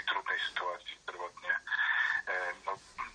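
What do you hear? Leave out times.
Speech only: a man talking over a telephone line in a radio broadcast, the voice narrow and tinny.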